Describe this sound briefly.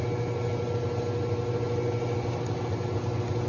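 Brastemp Baby BLK20 top-loading washing machine in its spin cycle, the tub spinning at speed with a steady motor hum and whine.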